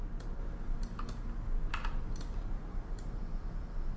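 Scattered single clicks of a computer keyboard and mouse, about eight over a few seconds, over a steady low hum.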